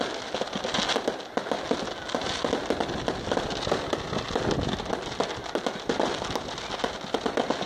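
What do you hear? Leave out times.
Aerial fireworks going off in rapid, continuous succession.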